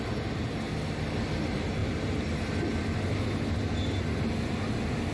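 Diesel-hauled passenger train pulling out of the station and rolling past at low speed: a steady low rumble of the locomotive engine and coaches, with a short click right at the start.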